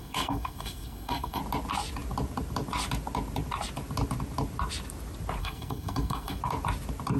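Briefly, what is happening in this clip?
Logitech MX Master 3 wireless mouse buttons being clicked repeatedly to demonstrate their feedback: small crisp clicks, singly and in quick runs, with short pauses between.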